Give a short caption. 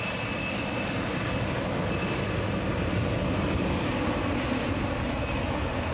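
Airbus A320-211's CFM56 jet engines spooling up for takeoff.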